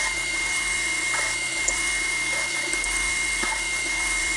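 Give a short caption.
Electric drill running steadily while re-drilling the holes in a riding-mower deck sheave to a quarter inch.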